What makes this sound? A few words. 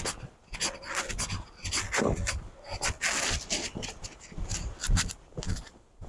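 footsteps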